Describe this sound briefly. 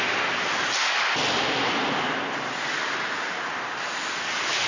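Ice hockey play in an echoing indoor rink: skate blades scraping the ice, sticks clacking and the puck knocking against sticks and boards, over a steady wash of rink noise.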